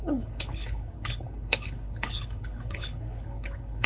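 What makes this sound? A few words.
cutlery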